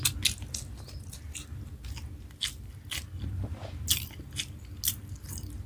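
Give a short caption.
A person chewing rice and egg curry eaten by hand, with many wet mouth smacks and clicks, over a steady low hum.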